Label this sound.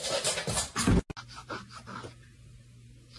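cat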